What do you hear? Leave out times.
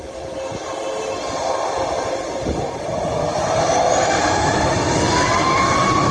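Boeing 737 MAX 8's CFM LEAP-1B turbofan engines spooling up to takeoff thrust.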